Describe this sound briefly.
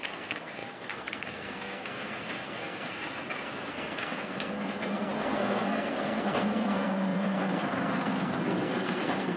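San Francisco cable car rolling along its street rails, a steady rumble and clatter that grows louder as the car comes close.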